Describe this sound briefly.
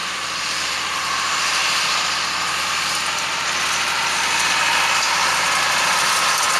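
John Deere 6830 tractor's six-cylinder diesel running steadily under load while pulling a Claas Liner 2600 twin-rotor hay rake with its rotors turning. The level swells and eases gently as the tractor works past.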